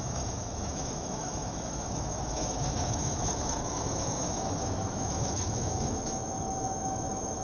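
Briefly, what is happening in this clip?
Busy city street traffic noise.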